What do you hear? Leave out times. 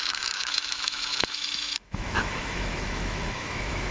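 Steady fan-like room hiss with a few handling clicks.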